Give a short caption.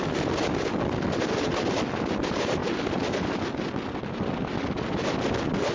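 Wind buffeting the microphone of a camera on a moving motorcycle.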